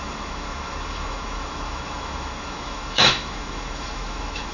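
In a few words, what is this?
click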